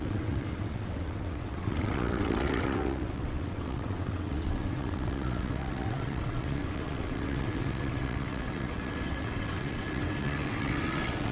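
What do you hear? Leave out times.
Diesel locomotive engine running with a steady low drone as it pulls a train slowly toward the crossing, mixed with motorcycle engines at the crossing.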